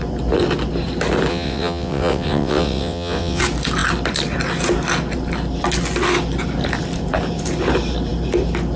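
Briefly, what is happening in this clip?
Close-miked chewing and crunching of a lettuce salad, with many short, crisp clicks scattered irregularly throughout.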